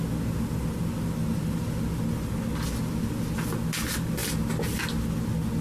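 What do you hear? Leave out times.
Tarot cards being handled and drawn from the deck.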